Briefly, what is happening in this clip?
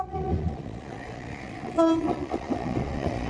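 ScotRail Class 318 electric multiple unit sounding its horn in two short blasts.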